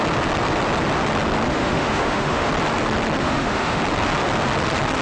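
Steady road noise inside a car's cabin driving at highway speed.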